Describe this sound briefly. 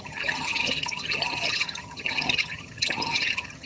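A water whirlpool swirling and draining down a hole in a tank.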